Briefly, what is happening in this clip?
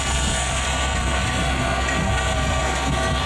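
Tractor engine running steadily, with a low drone and a thin steady whine over it.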